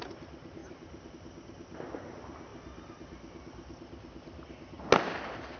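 A single sharp firecracker bang about five seconds in, trailing off quickly, over a steady low hum. A fainter thump comes about two seconds in.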